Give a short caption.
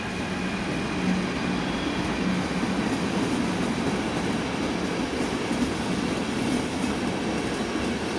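A DB class 183 (Siemens ES64U4 Taurus) electric locomotive and its passenger coaches pass by at moderate speed.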